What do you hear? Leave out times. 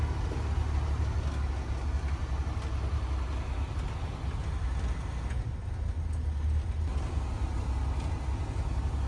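School bus driving slowly on a gravel road, heard from inside the cab: a steady low engine and road rumble.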